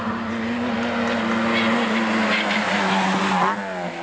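Rally car engine running hard at high revs as the car climbs toward and passes close by, growing louder. Near the end the engine note drops briefly and then picks up again.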